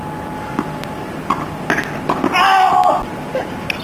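Tennis ball knocks: a handful of sharp, irregular bounce or racket-hit clicks on a hard court, and a brief high-pitched voice call about two and a half seconds in, the loudest sound.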